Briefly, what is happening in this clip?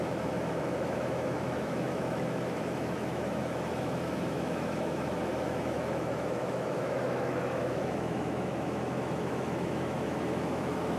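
Pitts biplane's engine and propeller droning steadily in flight, with rushing wind, heard from inside the cockpit.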